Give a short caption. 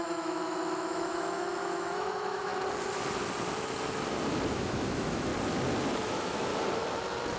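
Lumenier 2206 2000kV brushless motors and propellers of an FPV racing quadcopter whining, heard from the onboard camera.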